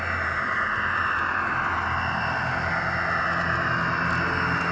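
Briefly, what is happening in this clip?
HO scale model trains running on track, with light clicks from the wheels and a steady rumble.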